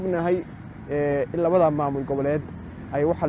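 A man talking, with two short pauses in his speech.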